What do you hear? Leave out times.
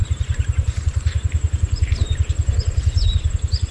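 A steady low rumble with a fast, even pulse runs throughout.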